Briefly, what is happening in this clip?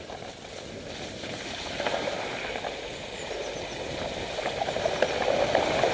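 Mountain bike riding along a flooded, muddy lane: tyres swishing through mud and standing water, with wind rushing over the microphone and occasional knocks and rattles from the bike over bumps.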